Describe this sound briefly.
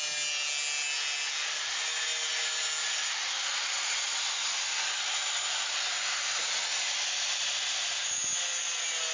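A power tool cutting through the plastic frame of a Mitsubishi Strada front grille.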